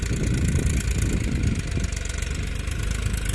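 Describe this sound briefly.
New Holland tractor's diesel engine running steadily as it drags a rear blade through the soil.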